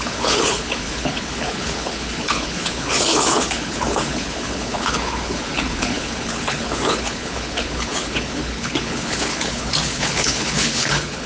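Close-up eating sounds of a person chewing rice and beef from sinigang: irregular wet mouth clicks and smacks, with one longer noisy burst about three seconds in, over a steady low hum.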